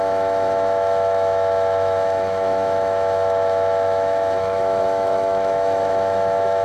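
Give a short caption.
Wahl electric hair clipper buzzing steadily at one unchanging pitch with many overtones as its blade runs over short hair on a head. The clipper sounds very close and loud because the camera is fixed to the clipper.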